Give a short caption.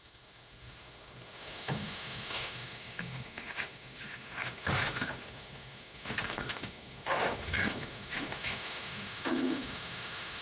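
Raw steak sizzling on hot grill grates.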